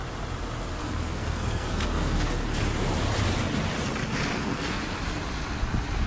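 Outdoor wind noise: a steady hiss that swells in the middle, with a few low bumps of wind on the microphone near the end.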